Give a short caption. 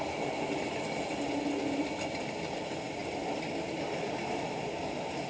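Hornby Dublo OO-gauge model diesel locomotives running with their trains around the layout: a steady mechanical running noise of small motors and wheels on the track.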